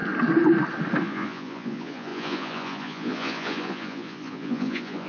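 Underwater sound from a shark dive: a low rumble of water and bubbles with crackles and a thin steady whine that stops about a second in, then a softer hiss with scattered clicks.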